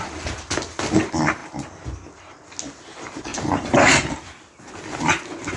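Two six-month-old American Staffordshire Terrier puppies play-fighting, growling and yapping in short irregular bursts, with the loudest outburst about four seconds in.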